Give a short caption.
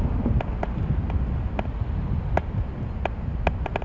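Bicycle ridden uphill with a steady low rumble of tyres and wind on the microphone.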